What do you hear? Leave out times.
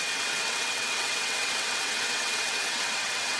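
Spray gun hissing steadily while spraying catalyzed conversion varnish, with a thin steady high whine over the air noise.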